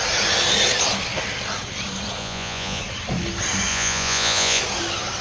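1/8-scale electric RC buggies racing on a dirt track: the high whine of their brushless motors swells twice as cars pass, over steady background noise.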